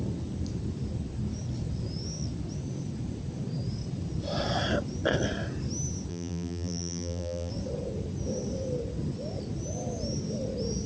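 Outdoor park ambience: a steady low city rumble with small birds chirping high and, from about seven seconds in, repeated low cooing calls. About five seconds in, a brief burst of noise ends in a sharp click, the loudest sound.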